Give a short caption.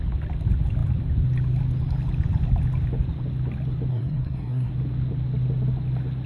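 Small electric inboard motor of a homemade plywood boat running with a low steady hum that grows fainter as the boat moves off across the water.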